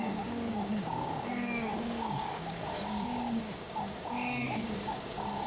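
A wildebeest herd calling: many short, low calls that overlap and follow one another in quick succession.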